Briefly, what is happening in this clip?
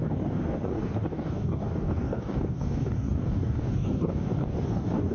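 Wind buffeting the microphone of a moving vehicle, over its engine and road noise, steady and loud throughout.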